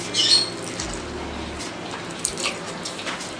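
A person slurping and chewing spicy stir-fried instant noodles: short wet slurps and mouth smacks, several times over a few seconds.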